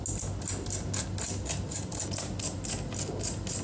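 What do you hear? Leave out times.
Small screwdriver working the heatsink and fan screws out of a laptop's base.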